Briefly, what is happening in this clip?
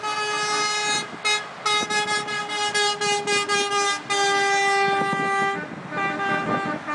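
Horns of tow trucks passing in a procession, honking over and over in short toots and long blasts of several pitches, over the rush of highway traffic.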